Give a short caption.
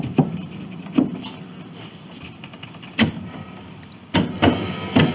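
Wooden knocks and clunks as the carved wooden front leg of an 1886 Steinway upright is worked loose from the case.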